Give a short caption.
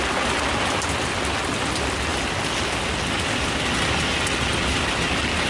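Steady rain falling, with an occasional sharper tick of a single drop.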